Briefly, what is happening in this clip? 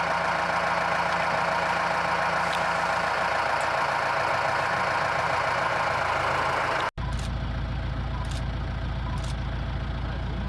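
Safari jeep's engine running, in several short clips that cut abruptly from one to the next.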